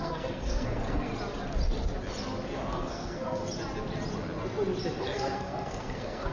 Soundscapes > Urban
Noon on the Piazza del Popolo, Montalcino, Italy
Noon at the Piazza del Popolo in Montalcino, Italy: indistinct conversations and bird sounds; the bells strike noon (12 times); then bells ring for about two minutes. Recorded with Zoom H1.
bells, Montalcino, Italy, Public-square, people, field-recording, birds